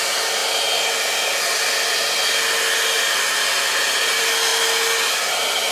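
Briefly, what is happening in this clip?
Head Kandy Commitment Issues hot-air blow dry brush running steadily, blowing air through a section of hair wound on its barrel.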